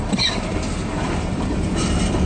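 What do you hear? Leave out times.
Freight train of covered hopper cars rolling past with a steady low rumble and steel wheels clicking over the rail joints.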